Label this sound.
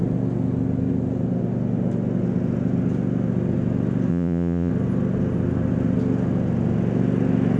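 motor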